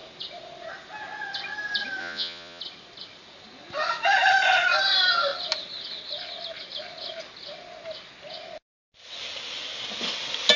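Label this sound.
chicken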